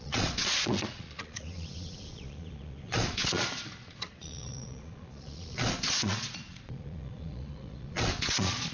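Four shots from a Hatsan Factor RC Sniper Long PCP air rifle, about two and a half seconds apart. Each shot is followed a fraction of a second later by the smack of the pellet striking a metal knockdown target.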